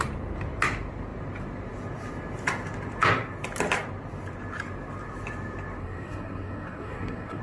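Several short, sharp plastic clicks and knocks, the loudest about three seconds in, as green pluggable screw-terminal connectors are pushed onto and handled around a controller circuit board.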